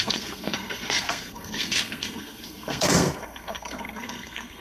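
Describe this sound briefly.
A rubber plunger being worked in a clogged toilet: scattered wet knocks and sloshing.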